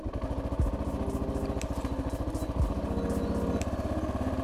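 Kawasaki KLR650's single-cylinder four-stroke engine running steadily at low trail speed, with an even, fast pulse. Two low thumps come about one and three seconds in.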